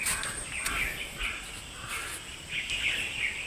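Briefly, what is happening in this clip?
Birds chirping and calling over and over, with a faint steady high-pitched tone underneath and scattered knocks and low thumps.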